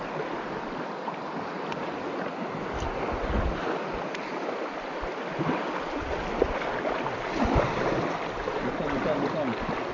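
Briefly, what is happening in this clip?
River rapids rushing around a small boat, a steady noise of running water that builds gradually louder.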